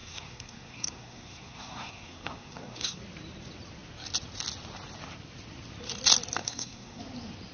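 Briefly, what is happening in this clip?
A knife peeling and cutting a red onion in the hand.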